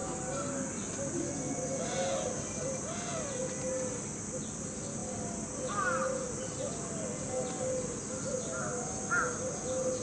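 Outdoor summer ambience: a steady high-pitched insect drone, with many short overlapping calls and a few bird chirps, the clearest about six and nine seconds in.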